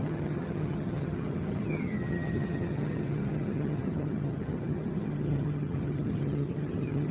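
Steady low rumble with two faint whistled bird notes over it. The first comes about one and a half seconds in, falling in pitch and then holding for about a second. The second is a shorter held note near the end.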